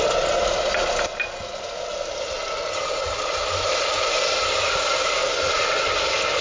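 Puréed tomato sizzling in hot oil and spices in a pressure cooker. The sizzle is loudest at first and eases off, with two light clicks against the pot about a second in, then settles to a steady sizzle as the mixture is stirred with a spatula.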